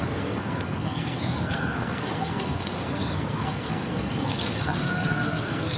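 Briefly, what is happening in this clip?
Outdoor woodland ambience.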